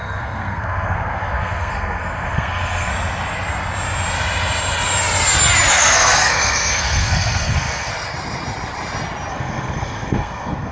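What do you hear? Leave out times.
Freewing F-22 radio-controlled electric ducted-fan jet making two fast passes. Each time, a high fan whine swells as it nears and drops in pitch as it goes by.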